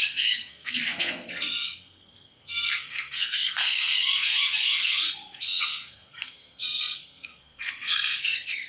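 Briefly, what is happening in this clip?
Fledgling drongos and sirpu calling.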